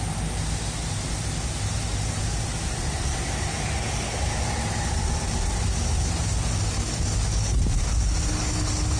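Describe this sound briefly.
Blizzard wind blowing across open snowy ground and buffeting the microphone.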